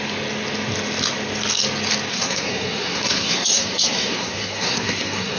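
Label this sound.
potato chips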